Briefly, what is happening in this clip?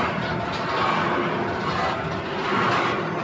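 Snack production line machinery running.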